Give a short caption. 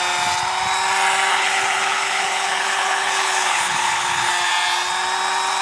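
Bosch Professional cordless brushless power planer running steadily as it cuts along the scribed bottom edge of a skirting board, its high whine dipping slightly in pitch a couple of times.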